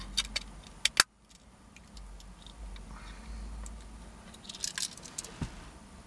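Small plastic clicks and snaps from a broken remote car key's casing being handled and pressed back together. There is a sharp snap about a second in and another run of clicks about four and a half seconds in.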